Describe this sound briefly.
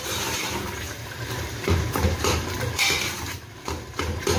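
Metal ladle stirring minced chicken in an aluminium pressure cooker, scraping and knocking against the pot with about six sharp clinks, as the keema is fried (bhuna).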